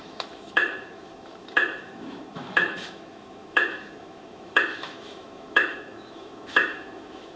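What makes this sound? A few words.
metronome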